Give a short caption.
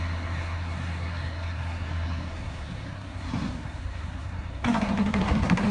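Tractor engine running steadily while its front-mounted reaper cuts standing wheat.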